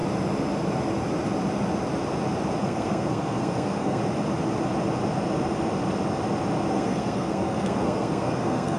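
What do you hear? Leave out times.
Steady cabin noise of a Boeing 747-400 climbing out, heard from a window seat beside the wing: the jet engines' drone and the rush of airflow, with a low hum holding at a few fixed pitches.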